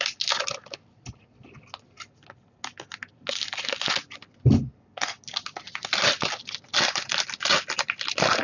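Wrapper of a Contenders football card pack being torn and crinkled open by hand: irregular crackling tears in two clusters, with one sharp loud snap near the end.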